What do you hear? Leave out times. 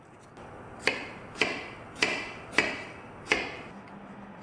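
Kitchen knife chopping through melon onto a plastic cutting board.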